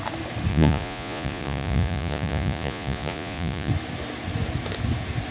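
Light clicks and knocks from handling a small plastic container on a tabletop, over a low, steady rumble.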